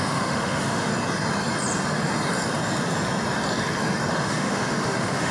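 Steady low rumble of outdoor background noise, even in level throughout, with no distinct events.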